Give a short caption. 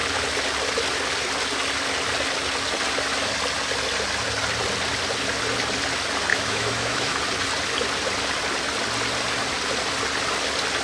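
Waterfall running steadily, an even rush of falling water, with a few faint ticks.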